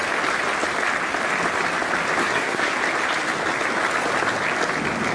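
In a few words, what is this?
applause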